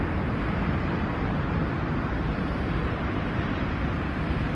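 Steady rush of road traffic, an even, unbroken roar.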